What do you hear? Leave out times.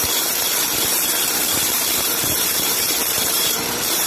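Electric angle grinder running steadily, its abrasive disc grinding the rim of a hard river-stone mortar: a constant motor whine over a gritty grinding hiss.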